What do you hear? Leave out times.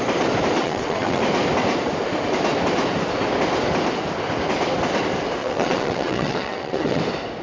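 A train running past on another track.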